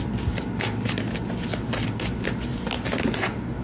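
A deck of tarot cards being shuffled by hand: quick, irregular flicks and slaps of card on card that stop about half a second before the end.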